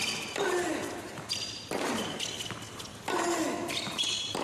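Tennis rally on an indoor hard court: four racket hits about 1.3 seconds apart, with ball bounces and short high shoe squeaks on the court between shots.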